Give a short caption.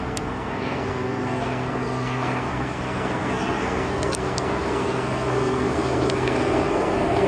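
Robinson R44 piston-engined helicopter flying away after takeoff.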